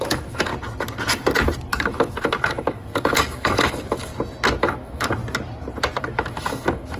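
Sticky packing tape being peeled off a new Keurig K-Latte coffee maker: a run of irregular crackles and sharp clicks.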